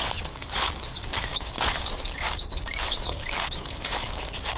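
Footsteps walking on a forest floor, with a bird calling a run of six high, arched notes, about two a second, in the middle.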